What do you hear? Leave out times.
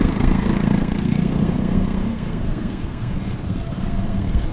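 A small motorcycle engine running nearby, rising and falling in pitch as it rides about.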